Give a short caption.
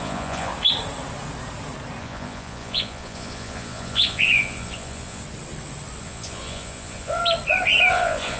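Red-whiskered bulbuls calling in short, sharp chirps, scattered one to three at a time through the stretch.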